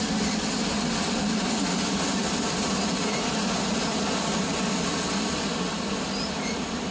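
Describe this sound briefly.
CPKC freight train #49 rolling past, its cars making a steady noise of wheels running on rail that holds an even level throughout.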